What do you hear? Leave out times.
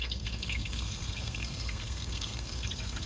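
Loitta (Bombay duck) fish pieces deep-frying in hot oil in a karahi on a gas stove.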